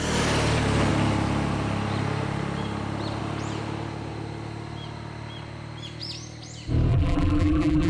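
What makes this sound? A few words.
motorcycle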